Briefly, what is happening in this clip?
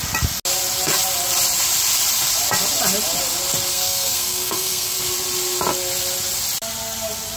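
Food sizzling in hot oil in a pan, stirred and scraped with a spatula that gives frequent short clicks against the pan.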